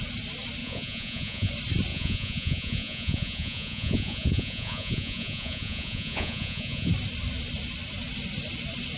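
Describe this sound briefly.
Steady hiss of steam from a steam locomotive standing at the platform, over a low rumble.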